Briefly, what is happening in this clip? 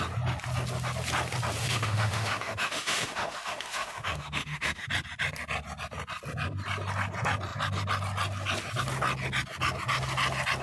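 A dog panting in quick, rhythmic breaths.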